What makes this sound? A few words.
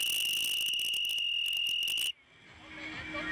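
whistle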